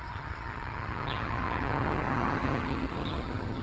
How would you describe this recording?
Birds singing, Traffic Sound, Funeral, At the roadside, Sony PCM D50+ Soundman OKM II